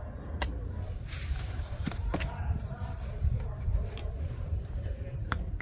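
A few short, sharp plastic clicks and knocks as a washing-machine door and its handle are handled, over a steady low rumble.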